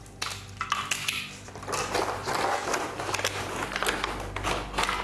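Plastic toy tools clicking and clattering against a hard plastic packaging tray as they are handled. The clicks start scattered and turn into a dense run of rattling knocks after about two seconds, over a steady low hum.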